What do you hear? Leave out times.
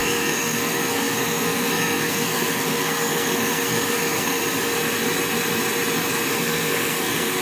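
Diode laser engraver running while it cuts plywood parts: a steady whirring hiss of fans and moving air.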